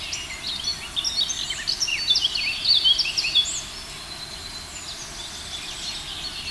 On the spot of former pond. bird chorus and wesps levitationg
10 May 2020, 07:13